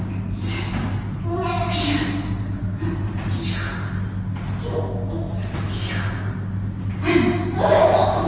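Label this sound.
baby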